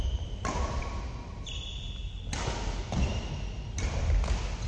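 Badminton rackets striking a shuttlecock in a doubles rally: three sharp hits, spaced a second and a half to two seconds apart. Short high squeaks of court shoes and the thud of footwork come between the hits, over a low hall rumble.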